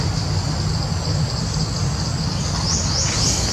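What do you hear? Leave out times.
Steady high-pitched drone of forest insects over a low rumble.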